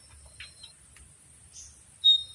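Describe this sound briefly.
Small birds chirping in bursts of quick high notes.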